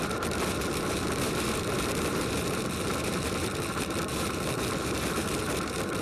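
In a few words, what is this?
engine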